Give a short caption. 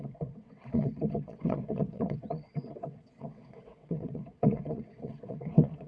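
Water splashing and sloshing against a plastic kayak's hull as it is paddled through small waves, with the paddle blades dipping in, in many uneven splashes.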